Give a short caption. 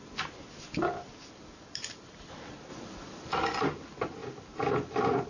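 Small screws being fitted and started into a CPU cooler's metal top mounting plate with fingers and a Phillips screwdriver: faint light metallic clicks and scrapes. They come in two clusters.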